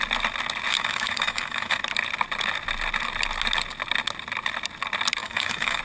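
Hail falling, with many sharp, irregular ticks of pellets striking close by over a steady hiss of precipitation.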